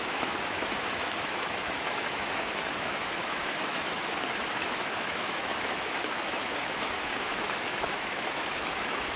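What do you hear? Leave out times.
Steady rain falling on leafy foliage: a continuous, even patter with occasional single drops standing out.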